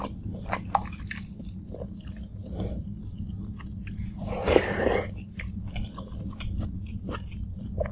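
Close-up eating sounds of panta bhat, water-soaked rice, eaten by hand: wet squishing as fingers work the rice with mashed potato, and chewing with many small wet clicks. About halfway through, a louder, longer wet mouth sound as the handful goes in.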